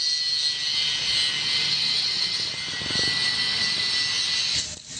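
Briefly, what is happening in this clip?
Electric angle grinder with a sanding disc running with a steady high whine as it sands the top of a carved stone block.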